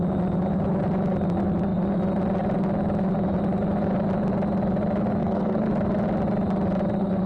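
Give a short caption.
DJI F550 hexacopter's brushless motors and propellers running, heard close up from a camera on the frame: a loud, steady hum.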